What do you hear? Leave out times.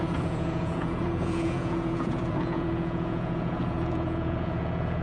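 Bull V2 backhoe loader's diesel engine running steadily as the backhoe digs soil, with a whine that comes and goes over the engine hum.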